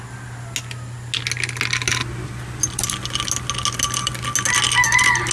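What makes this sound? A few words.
spoon in glass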